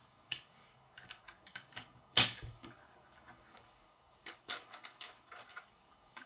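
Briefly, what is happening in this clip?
Plastic K'nex rods and connectors snapping together.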